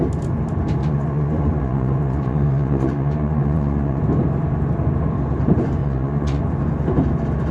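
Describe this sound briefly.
Interior of a diesel passenger train running at speed: a steady engine drone and rumble of the carriage, with irregular clicks and knocks from the wheels on the track.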